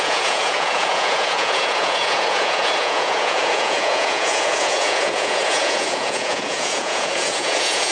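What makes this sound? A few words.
freight train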